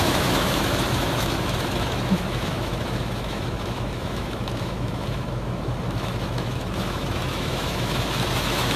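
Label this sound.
car wash spray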